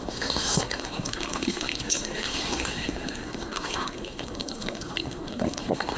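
Small dogs crunching and chewing popcorn: irregular crisp crunches and clicks, over a steady low hum.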